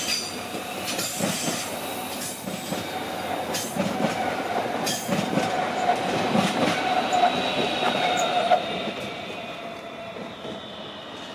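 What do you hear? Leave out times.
BLS Lötschberger RABe 535 electric multiple unit moving off through the station.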